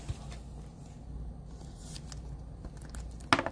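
Trading card being slid into a rigid clear plastic top loader: a few light plastic clicks and rustles, then a louder cluster of crackly clicks near the end.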